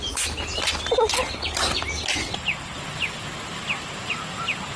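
Footsteps on a dirt road at a walking pace, with bird chirps. After a cut, a faint short downward chirp repeats about twice a second.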